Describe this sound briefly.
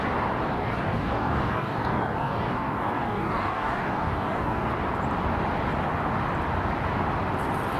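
Airbus A380's four jet engines on final approach, touchdown and rollout.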